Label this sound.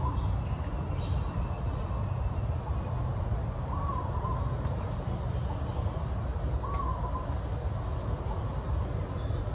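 bird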